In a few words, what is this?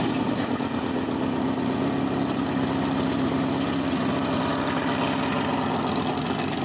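truck engine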